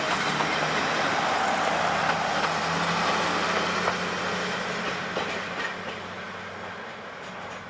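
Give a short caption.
A Kominato Railway KiHa 200 diesel railcar runs past at close range.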